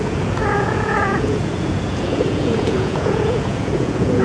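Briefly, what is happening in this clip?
Cats caterwauling during mating: low, wavering yowls run throughout.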